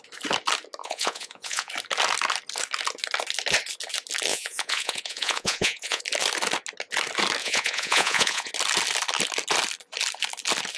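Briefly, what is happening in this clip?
Clear plastic film crinkling as it is pulled off a two-pack of Play-Doh Plus tubs.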